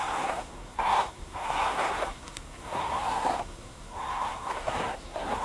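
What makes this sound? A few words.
hairbrush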